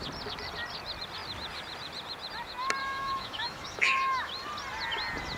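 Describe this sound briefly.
Wild birds singing in a continuous rapid twittering chorus.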